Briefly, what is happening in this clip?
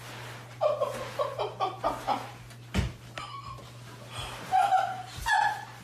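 Laughter.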